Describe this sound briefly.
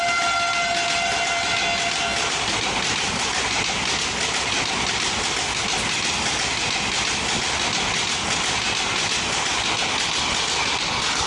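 Passenger coaches racing past, wheels clattering fast and without a break over the rail joints.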